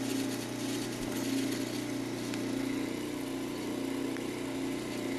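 Delta 46-700 variable-speed wood lathe running steadily at about 1250 RPM, its motor and drive giving an even hum. Two faint ticks come about two and four seconds in.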